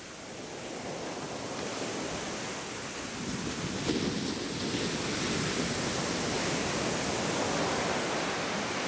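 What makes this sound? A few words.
ocean waves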